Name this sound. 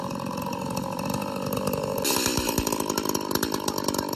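chainsaw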